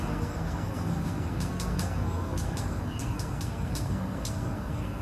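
Steady low outdoor background rumble, with a run of faint, sharp, high clicks from about one and a half to four and a half seconds in.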